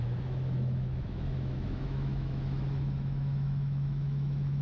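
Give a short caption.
Mercury Pro XS four-stroke outboard pushing a bass boat at running speed: a loud, steady low drone with wind and water rush.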